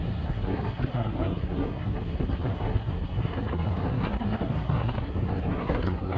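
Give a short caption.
Inside the cab of a 1929 Ford Model A pickup on the move: its four-cylinder engine and drivetrain run steadily under a constant rush of wind noise on the microphone, with many small clicks and rattles.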